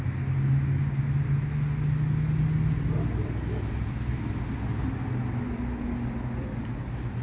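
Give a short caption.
A low, steady engine hum, like a motor vehicle running nearby.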